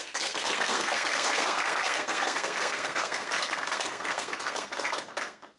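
Audience applause: a crowd clapping for about five and a half seconds, thinning out and stopping near the end.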